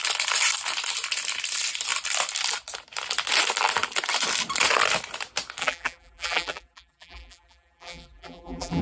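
Foil wrapper of a Topps baseball card pack being torn open and crinkled by hand, a dense crackling that stops about six and a half seconds in.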